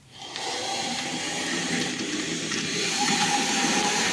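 Model Union Pacific GP20 diesel locomotive running along the layout track: a steady electric-motor whir with wheel-on-rail hiss, starting about half a second in and slowly growing louder as it approaches.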